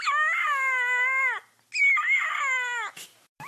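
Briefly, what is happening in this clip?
Puppies howling.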